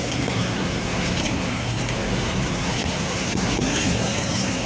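Fluid draining from the truck's engine, splashing steadily onto the ground, with a few sharp clicks a little past the middle.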